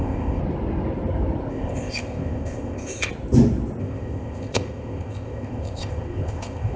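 Pet carriers' wire doors being unlatched and swung open: a few sharp metal clicks and rattles, the loudest with a dull knock about three and a half seconds in.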